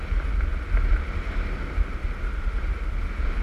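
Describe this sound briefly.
Wind rushing over the microphone of a skier moving down a groomed piste, with the steady hiss and scrape of skis sliding on snow.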